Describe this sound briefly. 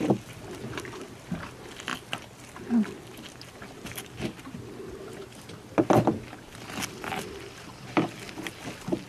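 Knife cutting and scraping through a fish on a wooden table, with scattered small clicks and three loud, sharp knocks as the knife and fish are handled against the board.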